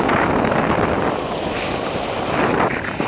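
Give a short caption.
Wind rushing over a helmet camera's microphone during a ski run, mixed with skis hissing and scraping over spring snow.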